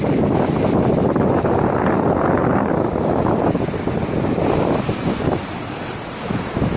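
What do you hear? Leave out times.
Wind buffeting the microphone, with surf washing on a sandy shore underneath.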